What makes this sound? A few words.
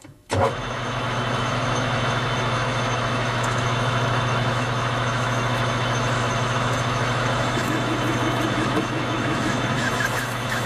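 lathe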